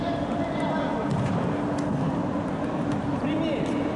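Voices talking and calling out during a futsal game, with a few short sharp knocks of the ball being kicked.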